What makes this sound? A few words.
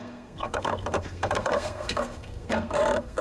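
water pump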